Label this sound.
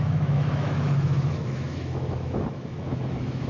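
diesel locomotive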